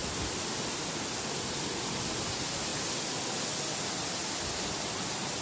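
Waterfall pouring down a rock face into its pool: a steady, even rush of falling water.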